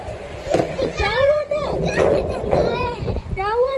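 A young boy squealing and laughing while playing, with several high rising-and-falling cries from about half a second in.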